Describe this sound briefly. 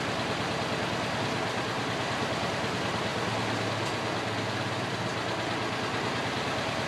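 Ford Model T four-cylinder side-valve engine running steadily at idle during its first start-up after being built.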